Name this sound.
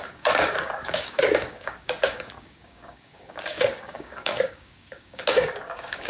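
cat toy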